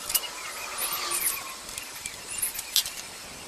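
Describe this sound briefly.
Masking tape being pulled, torn and pressed onto a metal bearing housing: a run of crinkles and small ticks.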